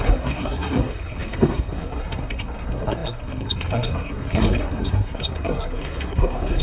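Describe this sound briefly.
Military-style Jeep running slowly along a rough dirt track: a low engine rumble with the body and loose gear rattling, clinking and knocking over the bumps.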